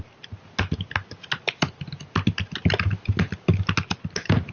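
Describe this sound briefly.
Typing on a computer keyboard: irregular key clicks, some in quick runs, with short pauses between.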